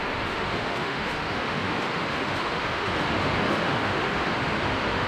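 Steady rushing hiss of surf breaking along a flat sandy beach.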